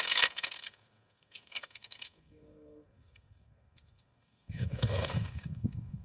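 Shovel blade crunching into a hole full of gravel, followed by a quick run of stones clinking and rattling. Later comes a low, scraping rustle of soil.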